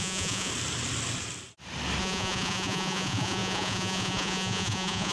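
Road traffic: cars and motorcycles passing on a wet street. The sound cuts out sharply for a moment about two seconds in, then carries on slightly louder.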